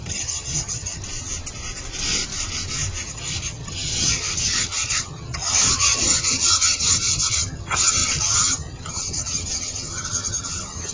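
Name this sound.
charcoal drawing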